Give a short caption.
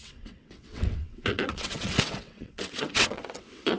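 Irregular light clinks, taps and knocks of hands handling tools and parts under a car beside the oil filter.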